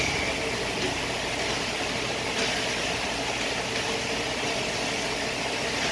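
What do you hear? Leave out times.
Ice hockey rink during play: a steady hum fills the arena, with skates scraping on the ice and the clack of sticks on the puck.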